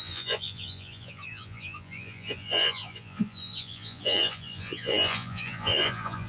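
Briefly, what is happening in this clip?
Chickens clucking in short, scattered calls, with high wavering chirps among them.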